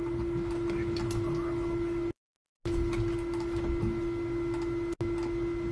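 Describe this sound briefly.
A steady, single-pitched hum over faint room noise.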